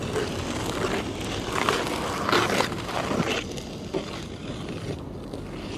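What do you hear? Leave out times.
Ice skate blades scraping and gliding on hard natural black ice, heard with the microphone close to the ice: a run of strides.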